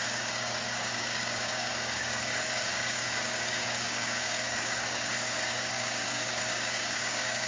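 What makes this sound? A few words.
lathe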